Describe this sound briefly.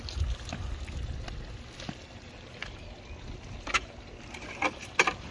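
Scattered knocks, clicks and rattles as fish on a rope stringer are handled and lowered into a plastic bucket among rocks.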